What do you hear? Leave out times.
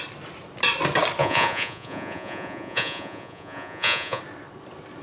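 A utensil stirring in a pot of green beans with bacon and water, with several sharp knocks and scrapes against the pot, over a faint sizzle.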